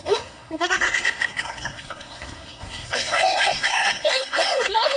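Girls laughing: a quick run of giggles about half a second in, then louder, high-pitched laughter from about three seconds in.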